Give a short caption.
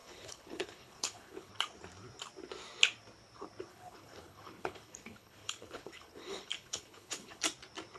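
A person chewing mouthfuls of rice and mutton curry eaten by hand, heard as many short, irregular mouth clicks and smacks.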